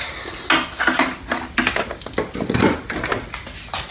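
Scattered light knocks and clicks of hard plastic and glass as a countertop halogen turbo oven's lid is handled, the loudest knock a little before three seconds in.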